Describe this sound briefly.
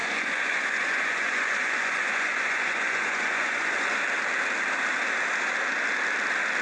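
Niagara's Horseshoe Falls pouring over the brink: a steady, unbroken rush of falling water.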